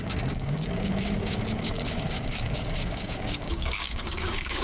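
Socket ratchet clicking quickly as transmission oil-pan bolts are loosened. About four seconds in, automatic transmission fluid begins pouring off the lowered pan edge into a plastic pail with a steady splashing rush.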